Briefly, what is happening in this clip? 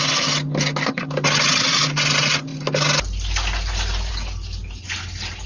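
Wire brush scrubbing a wet, rusty steel open-end wrench.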